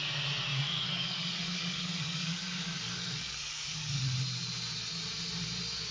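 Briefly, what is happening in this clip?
Electric angle grinder with an abrasive disc grinding slots into a steel motorcycle rear sprocket.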